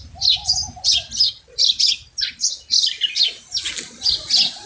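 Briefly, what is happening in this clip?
A chorus of small birds chirping rapidly and continuously.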